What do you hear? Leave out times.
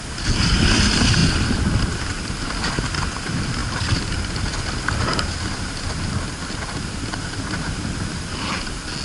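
Dog sled runners sliding over packed snow, a steady rushing, rumbling noise with wind on the microphone.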